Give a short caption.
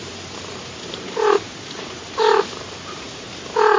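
Steady purring from a mother cat nursing her kittens.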